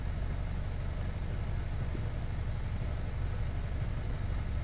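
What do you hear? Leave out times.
2018 Honda Accord's 1.5-litre turbocharged four-cylinder engine idling steadily with a low, even pulse. It is running a little rough from a cylinder 4 misfire.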